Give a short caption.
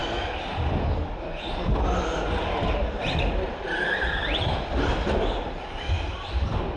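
Electric RC short-course trucks racing on a carpet track, their motors whining up and down in pitch as they accelerate and brake, with tyre squeal.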